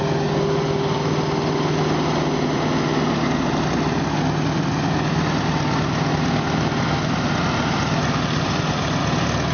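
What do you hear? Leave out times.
Claas forage harvester running steadily while chopping maize, with the tractor hauling the trailer alongside, a continuous engine drone with a low hum.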